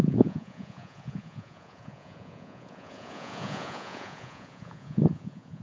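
Wind buffeting the microphone in gusts, strongest at the start and again about five seconds in. In the middle a soft wash of small waves on the shore swells and fades.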